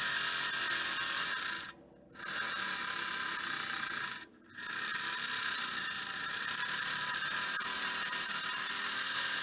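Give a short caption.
Miniature three-cylinder steam engine with Maudslay reversing gear running fast with a steady high-pitched whine.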